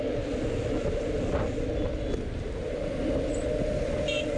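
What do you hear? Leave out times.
Steady rumble of wind and road noise on the microphone of a camera riding along on a road bike.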